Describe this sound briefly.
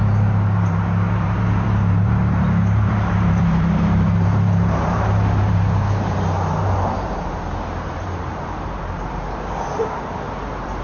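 Kubota KX121-3 mini excavator's diesel engine running with a steady low drone that steps in pitch a few times.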